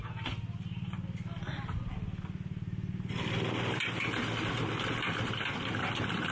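A small engine running steadily, with a low, even hum. About halfway through it is joined by louder rough noise with scattered clicks and knocks.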